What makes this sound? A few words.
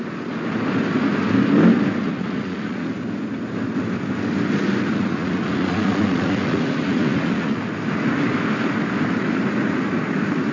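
vehicle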